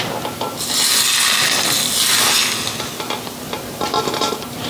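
Hot vegetable oil poured over grated ginger and chopped green onions, sizzling quietly as it cooks them; the hiss comes in about a second in and dies away over the next two seconds.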